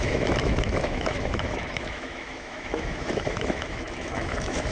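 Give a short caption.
Mountain bike descending a loose dirt and gravel track: tyres rolling over stones and the bike rattling with frequent clicks over bumps.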